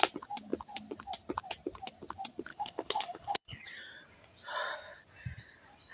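Skipping rope being jumped: the rope and feet strike the dirt in a steady rhythm, about three faint slaps a second, which stop abruptly about three and a half seconds in. Then only faint rustling and a single low thump.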